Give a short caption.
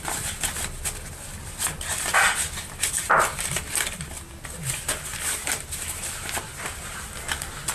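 Rupiah banknotes rustling and crackling as they are counted by hand, peeled off a wad one by one and laid on a pile: a steady run of small crisp paper clicks.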